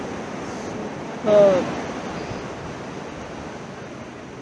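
Surf washing onto a sandy beach, an even rush of small breaking waves. A short voiced exclamation about one and a half seconds in, falling in pitch.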